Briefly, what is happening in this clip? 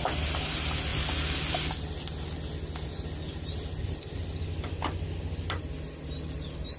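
Sliced onions and peppers sizzling in a frying pan on a portable gas stove, stirred with a wooden spoon that knocks several times against the pan.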